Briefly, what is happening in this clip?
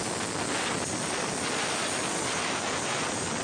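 Hand-held plasma torch cutting through metal plate: the arc and its jet of air make a loud, steady hiss, easing briefly a few times.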